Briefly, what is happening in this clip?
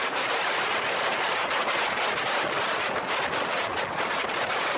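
Loud, steady rush of wind on the microphone mixed with engine and road noise from a vehicle travelling at speed.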